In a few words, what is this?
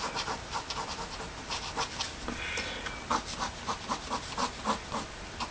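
pencil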